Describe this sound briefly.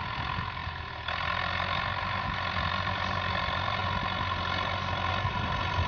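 Belarus MTZ-82 tractor's four-cylinder diesel engine running steadily under load while ploughing.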